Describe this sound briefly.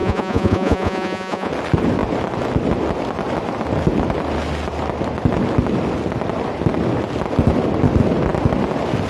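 Fireworks barrage going off without a break: a dense, unbroken crackle of bursts and bangs.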